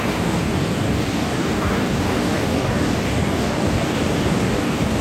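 Fast-flowing river rushing over rocks in shallow rapids, a steady rush of water.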